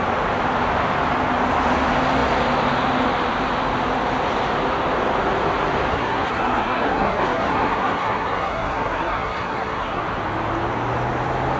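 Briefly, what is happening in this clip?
Dense rush-hour traffic on a multi-lane expressway: a steady, even noise of tyres and engines with the low hum of individual vehicles drifting through.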